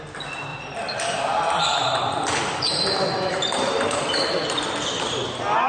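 Table tennis balls clicking off bats and the table at irregular intervals, some hits leaving a short high ring in the hall. Voices murmur in the background.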